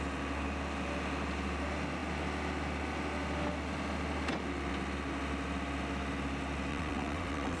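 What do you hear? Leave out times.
Case 1845C skid steer's four-cylinder diesel engine running steadily.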